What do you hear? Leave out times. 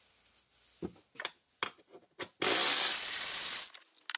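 Power drill-driver with a 6 mm hex bit spinning out engine cover bolts. It runs in several bursts.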